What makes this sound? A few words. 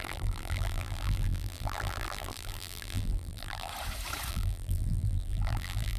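water splashing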